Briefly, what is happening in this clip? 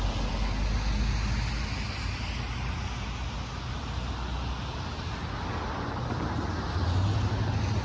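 Cars crossing the tracks on rain-wet pavement, their tyres hissing, each one rising and falling in sound as it passes, over a low steady hum.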